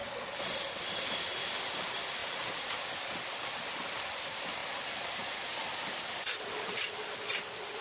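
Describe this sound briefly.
Automatic band saw blade sharpener at work.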